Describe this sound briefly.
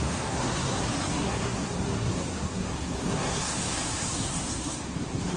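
Heavy surf at a king tide breaking and washing against a concrete seawall, a continuous wash of waves with repeated surges as each one crashes in.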